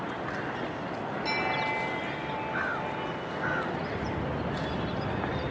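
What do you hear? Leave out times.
Birds calling now and then, short separate calls scattered through, over a steady low outdoor rumble.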